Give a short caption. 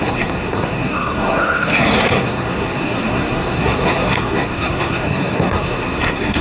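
A knife cuts the crusts off a slice of white bread on a ceramic plate.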